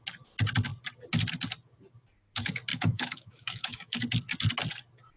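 Typing on a computer keyboard: short bursts of keystrokes with brief pauses between them, the longest a little before the middle.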